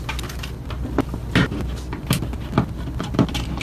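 Scattered light clicks and taps of a screwdriver and a plastic switch cover plate as the plate is lifted off and the wall switch's mounting screws are backed out, about half a dozen sharp ticks in all. A faint low hum runs underneath.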